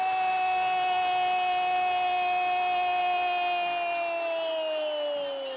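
A football commentator's long drawn-out "Goool!" cry, one loud held note that slowly falls in pitch over its last few seconds.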